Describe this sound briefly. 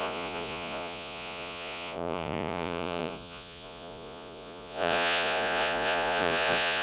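Oxy-acetylene cutting torch hissing steadily as it cuts through steel pipe.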